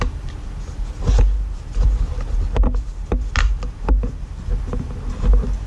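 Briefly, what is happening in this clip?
Irregular small clicks and light knocks of a screw, washers and a nut being fitted through a bearing on a clear acrylic frame, over low rumbling bumps of the frame being handled.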